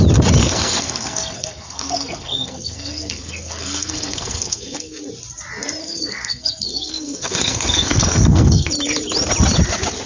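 Domestic pigeons cooing in a run of repeated low calls, with loud bursts of wing flapping about half a second in and again near the end.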